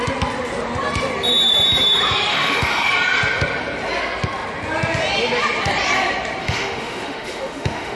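A basketball bouncing on the court in repeated, irregular thumps under spectators' chatter, with a brief high steady tone about one and a half seconds in.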